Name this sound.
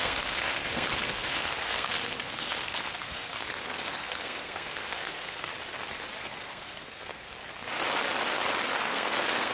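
rain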